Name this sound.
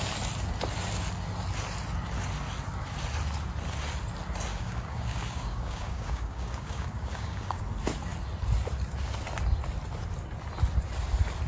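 footsteps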